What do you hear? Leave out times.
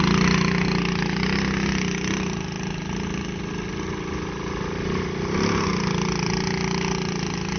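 Small Chinese quad bike's engine running as it is ridden over sand, the revs rising and falling a little with the throttle.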